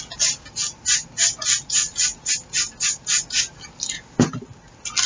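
Spray bottle of glycerin water pumped over and over, about three or four short hissing sprays a second for some four seconds, then a single sharp click.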